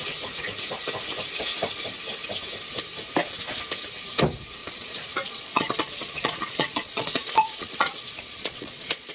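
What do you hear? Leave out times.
Steady sizzle of oil heating in a pan on the stove.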